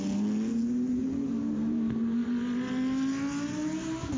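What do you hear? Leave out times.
GT3 race car engines at racing speed, the pitch climbing and dropping over and over as the cars change gear, brake and accelerate through a corner.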